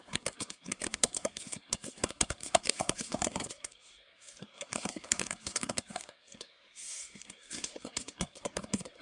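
Typing on a computer keyboard: quick runs of key clicks, with a short pause a little before halfway and slower, sparser keystrokes near the end.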